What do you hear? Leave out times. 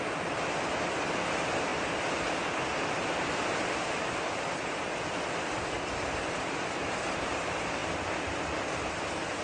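Steady rain shower falling on the leaves of a wooded hillside.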